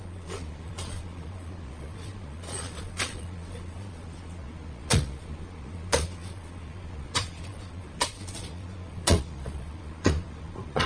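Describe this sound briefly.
Meat cleaver chopping marinated goose on a chopping block: a few light knocks.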